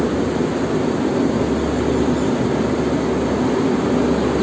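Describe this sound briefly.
Steady low rushing roar of tram-station ambience picked up on a phone microphone.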